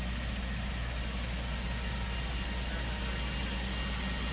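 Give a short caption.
Shay geared steam locomotive SL-31 standing close by, giving off a steady low rumble and hiss.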